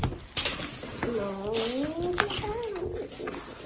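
Plastic and card blister packaging of a Pokémon card pack being handled, with a few sharp clicks and crinkles. A short wavering vocal sound comes about one and a half seconds in.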